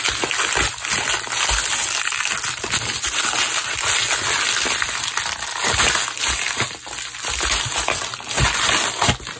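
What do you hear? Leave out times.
White plastic mailer bag crinkling and crackling as it is handled and opened, with many sharp crackles.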